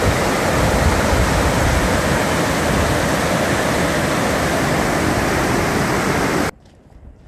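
Floodwater rushing down the concrete spillway channel of an overflowing reservoir loch, a loud steady rush of white water that cuts off suddenly near the end.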